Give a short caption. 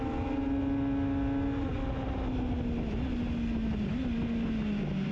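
BMW S1000RR inline-four engine heard from onboard at speed.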